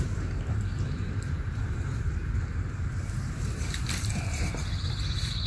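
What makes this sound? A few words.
outdoor ambience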